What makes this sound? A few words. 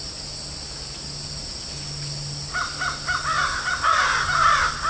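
animal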